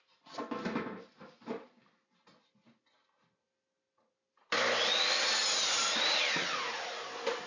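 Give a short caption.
A few knocks as a wooden board is handled into place.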